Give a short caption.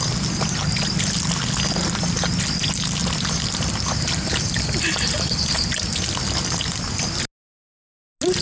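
Thin stream of water from an outdoor tap trickling onto wet soil.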